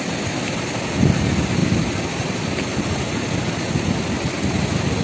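Fast-flowing river rushing steadily, with wind rumbling on the microphone in irregular gusts.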